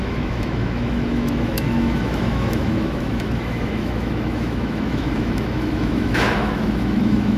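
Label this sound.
engine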